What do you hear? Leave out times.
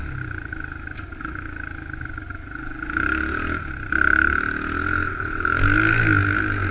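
Honda XR100R dirt bike's small four-stroke single-cylinder engine running under way.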